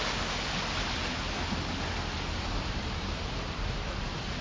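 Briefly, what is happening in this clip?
An open canal tour boat motoring past, a steady low engine rumble under the rush of churning water from its wake.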